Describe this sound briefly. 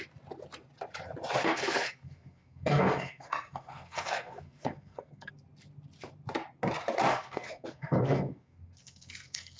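A cardboard hockey-card blaster box and its card packs being torn open by hand: several bursts of tearing and crinkling wrapper, with light clicks of cards being handled between them.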